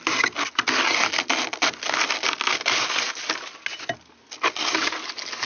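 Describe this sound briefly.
Thick freezer frost and ice being chipped and scraped away with a hand tool.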